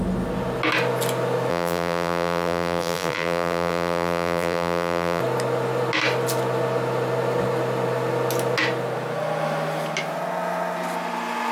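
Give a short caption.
Silicone spatula knocking against a glass jar while scooping out thick dulce de leche.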